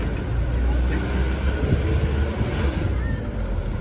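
Steady low engine rumble of a vehicle being ridden in, with wind noise on the microphone.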